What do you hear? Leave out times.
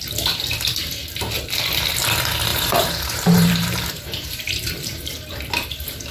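Water running from a kitchen tap and splashing into a stainless steel sink, with many small irregular splashes as vegetables are washed.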